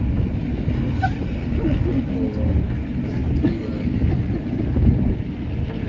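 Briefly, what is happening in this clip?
Water-balanced Victorian cliff railway car travelling on its rails: a steady low rumble from its wheels on the track and the running cable.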